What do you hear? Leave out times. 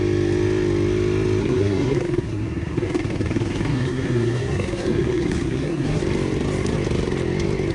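ATV engine working hard over rough, rocky ground, its revs rising and falling with the throttle.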